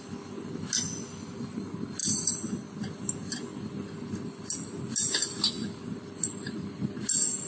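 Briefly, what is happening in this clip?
Glass stirring rod clinking against a glass beaker while stirring liquid paraffin and beeswax melting in a water bath: about ten sharp, irregular clinks over a faint steady hum.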